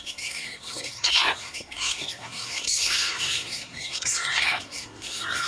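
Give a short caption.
A group of birds chirping and squawking nonstop, many short high-pitched calls overlapping, with a faint low hum underneath.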